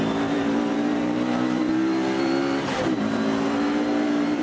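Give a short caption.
Alfa Romeo race car engine running hard on track, its pitch rising and stepping through the gears.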